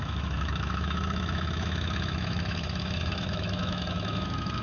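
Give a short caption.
Motorcycle engines running at low speed in a large pack, including the rider's own 2015 Triumph Bonneville T100 air-cooled parallel twin.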